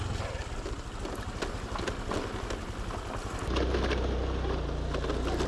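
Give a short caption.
Honda Click scooter's single-cylinder engine running under load as it rides over a rough, rocky dirt track, with a constant low rumble and many small knocks and rattles from the scooter bouncing over stones and gravel.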